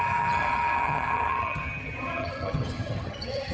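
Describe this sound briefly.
Basketball being dribbled on a hardwood gym floor, with sneakers squeaking and players calling out.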